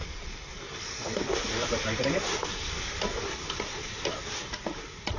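Raw mutton pieces dropped into hot oil and fried onions in an aluminium pot, sizzling louder from about a second in. A spatula stirs them with sharp clacks and scrapes against the pot.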